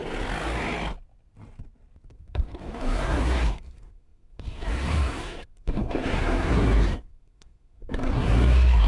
Sound effects > Objects / House appliances
Subject : A recording made for Friction series of dare, Dare2025-10 "Cardboard / Paper". Made by rubbing a cardboard box with my fingernails. Date YMD : 2025 June 21 Location : France. Hardware : Zoom H5 XY. Flimsy recording setup on pillow or something. Weather : Processing : Trimmed in Audacity probably some slicing. Normalised.